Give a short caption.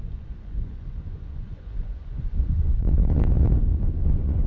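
Wind buffeting the camera microphone as a low rumble, starting after a brief silence.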